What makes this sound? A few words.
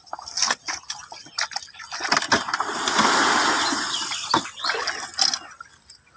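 donkey cart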